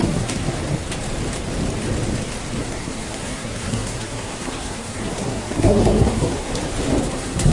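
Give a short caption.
Steady rain falling.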